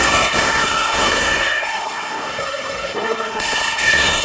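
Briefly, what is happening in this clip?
Fire trucks' diesel engines running and growing louder as they pull out.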